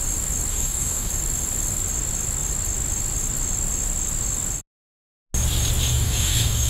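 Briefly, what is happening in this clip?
Outdoor insect chorus: a steady, high-pitched trilling runs under two clips.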